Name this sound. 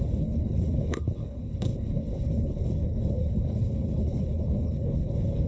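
softball bat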